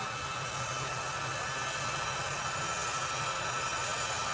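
Jet engines of a large transport aircraft taxiing at low power: a steady turbine whine over a low rumble, growing gradually louder as the aircraft comes closer.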